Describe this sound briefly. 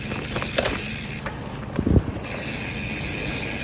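Trek mountain bike rolling fast down a dirt trail: the rear freewheel hub ticks while coasting and the chain and frame rattle over the rough ground.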